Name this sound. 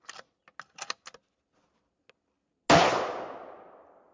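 rifle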